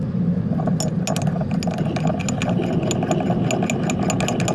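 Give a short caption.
Scattered taps and knocks of a metal measuring spoon against an enamel mug, with plastic-bag rustling as cocoa powder is scooped.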